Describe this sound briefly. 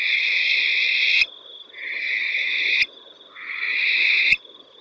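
Stone-curlew calling.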